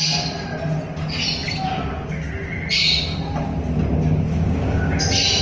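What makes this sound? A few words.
lovebird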